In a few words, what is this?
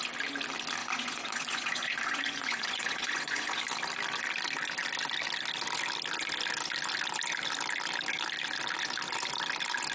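water trickle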